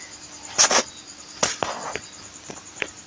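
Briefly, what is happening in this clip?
Fingertip taps and brushes on a smartphone touchscreen: a dozen or so short, sharp ticks at uneven intervals, a few of them in quick pairs.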